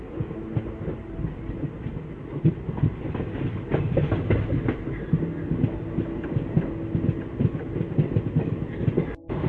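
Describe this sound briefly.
Passenger train running on broad-gauge track, heard from aboard: a steady rumble with the clatter of wheels over the rails.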